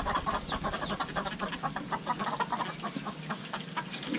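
Flock of backyard chickens feeding on fish guts: a dense patter of quick pecks and short soft clucks.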